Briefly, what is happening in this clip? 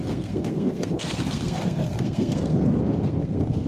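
Hoofbeats of a Hackney horse trotting loose over wet, muddy ground, a run of repeated hoof strikes.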